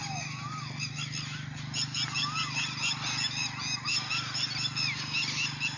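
Night chorus of frogs and insects in a field: many short chirps repeating rapidly, with a few rising-and-falling calls among them, over a steady low hum.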